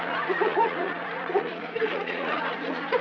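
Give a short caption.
Several people laughing at once, overlapping chuckles and giggles typical of sitcom studio-audience laughter mixed with a character's laugh, over a steady low hum.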